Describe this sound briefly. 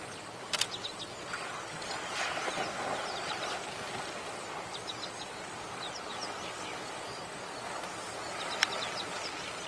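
Bushveld ambience: many short bird chirps over a steady hiss.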